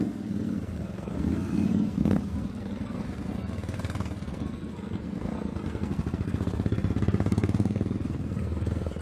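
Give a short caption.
Motorcycle engines running and revving.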